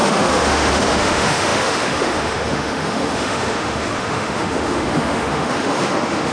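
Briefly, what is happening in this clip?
Rough cyclone surf breaking on the shore.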